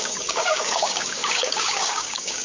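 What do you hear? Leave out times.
Water trickling and splashing in irregular spurts.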